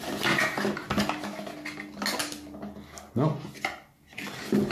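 Clear plastic bags of dash-cam parts and cable being handled and rummaged through, with irregular crinkling and small clicks and taps of the parts against a table.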